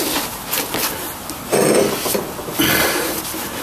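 Cloth shop rag rubbing over a greasy metal trailer wheel hub, two wiping strokes about a second apart, with a light tick about a second in.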